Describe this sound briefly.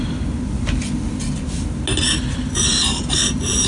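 Steel blade of a survival knife pushed back and forth on a wet whetstone.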